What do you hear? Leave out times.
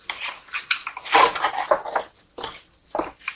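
Cardboard rustling and scraping as a boxed Funko Pop figure is handled inside an open cardboard sorter box.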